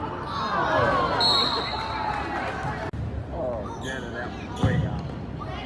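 Voices of players and spectators in a reverberant school gymnasium during a volleyball match. A short, steady referee's whistle blast comes about a second in, and a sharp smack of a hit volleyball about four and a half seconds in.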